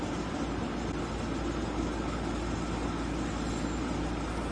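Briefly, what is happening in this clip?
Steady machinery noise in a tire shop, a constant low hum under a rumbling din.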